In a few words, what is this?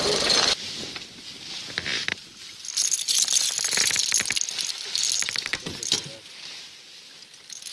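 outboard motor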